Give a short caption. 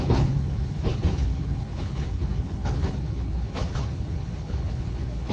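Tokyu Setagaya Line 300 series railcar running, heard from inside: a steady low rumble from motors and wheels.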